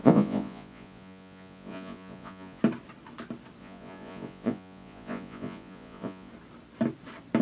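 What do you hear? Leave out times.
Wire whisk tapping and scraping against a plastic bowl as slime is stirred with liquid detergent mixed in as activator: irregular clicks and knocks.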